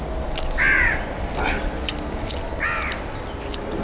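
A bird calling twice with short calls, about a second in and again near three seconds, with a fainter call between them. Soft wet clicks come from fingers mixing rice into curry on a plate.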